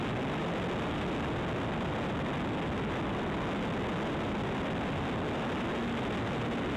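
Onboard sound of a model Zivko Edge 540 aerobatic plane in flight: a steady rush of wind and propeller noise, with a faint hum from the power plant that steadies into a clearer tone in the second half.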